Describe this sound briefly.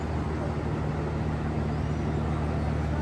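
Diesel passenger train idling at a station platform: a steady low engine drone, with faint voices in the background.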